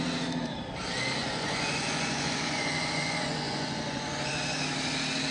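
Kyosho Blizzard SR RC snowcat driving on its aluminum tracks: a steady electric motor and drivetrain whine with a low hum, briefly dipping just under half a second in.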